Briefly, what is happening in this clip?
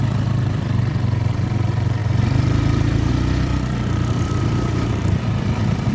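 ATV engine running steadily, heard from the machine's own pillion seat.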